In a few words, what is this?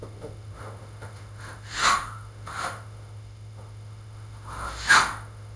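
taping knife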